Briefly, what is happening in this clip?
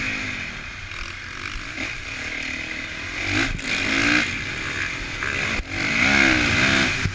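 Honda CRF450 motocross bike's single-cylinder four-stroke engine at close range, its revs rising and falling over and over as it is ridden hard around a dirt track.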